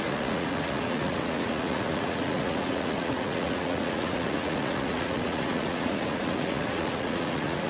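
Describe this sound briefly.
Heavy rain pouring steadily onto corrugated metal roofs: a dense, even hiss with no thunder.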